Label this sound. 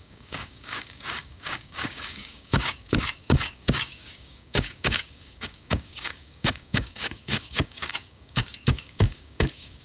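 digging tool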